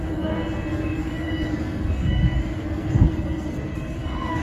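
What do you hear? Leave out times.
Outdoor city background sound: a steady low hum over a rumble, with a faint high beep repeating throughout.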